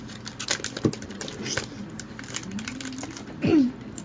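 Drinking through a straw from a glass bottle: scattered small clicks and sipping mouth sounds, with a short falling voice-like hum a little before the end.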